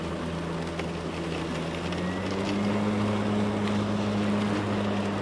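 Ryobi 40V HP Whisper Series cordless mower's brushless motor and 21-inch blade running with a steady hum. About two seconds in, the pitch steps up and it gets a little louder as the motor speeds up in thick grass. The sound cuts off abruptly near the end.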